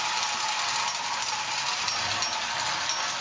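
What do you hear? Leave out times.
Marx windup toy steam locomotive running on tin-plate track.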